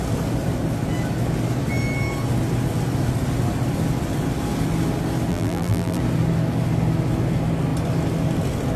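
Steady low rumble of a shopping cart being pushed across a supermarket floor, with a store's hum under it. A short, faint high beep sounds about one and a half seconds in.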